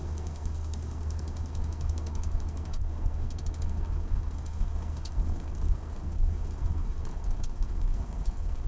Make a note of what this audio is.
reel to reel tape machine start stop rewind spinout flappy smaller reel
reel, start, rewind, spinout, stop, flappy